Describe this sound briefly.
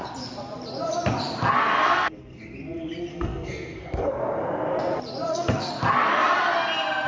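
A volleyball rally: sharp hits as the ball is struck and lands, with players and spectators shouting and cheering throughout, in a reverberant covered court.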